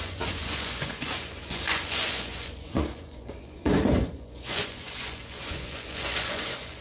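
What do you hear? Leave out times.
Packaging being handled: bubble wrap rustling and crinkling, with foam packing blocks and a cardboard box being shifted and scattered knocks.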